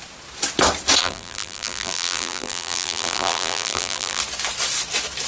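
Handling noise as a foil-wrapped rock with a small tree on it is set down into a plastic pot: a single sharp knock about half a second in, then rustling and crinkling of aluminium foil with a few small clicks.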